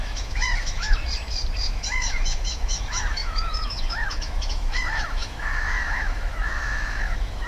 19:00 Berlin, Buch, Moorlinse - pond, wetland ambience